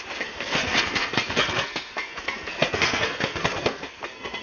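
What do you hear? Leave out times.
Pere Marquette 1225, a 2-8-4 Berkshire steam locomotive, sounds its chime whistle in the grade-crossing pattern of long, long, short, long, with the pitch of the last long blast sagging as it passes. The passenger cars follow, their wheels clicking steadily over the rail joints.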